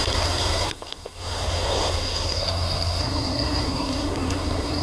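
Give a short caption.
ParkZone F4U-1A Corsair electric RC plane passing.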